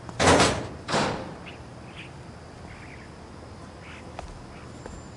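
Two short bursts of noise about half a second in, the second just under a second after the first, then faint, scattered bird chirps in the background.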